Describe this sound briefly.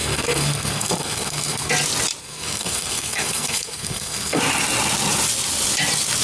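Chicken drumsticks sizzling on a hot charcoal kamado grill grate, with metal tongs clicking against the grate and the meat as the pieces are turned.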